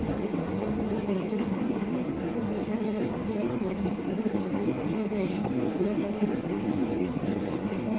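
Boeing 737-800's CFM56 jet engines heard from inside the passenger cabin, running steadily at low power while the airliner taxis, with the even hum and rush of air and cabin noise.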